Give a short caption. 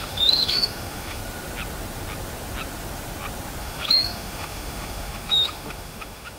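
Three-banded plovers giving short, high chirping calls.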